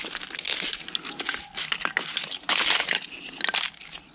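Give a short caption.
Dry leaf litter crunching and rustling, with sharp cracks of dry twigs, as sticks are gathered by hand from the forest floor.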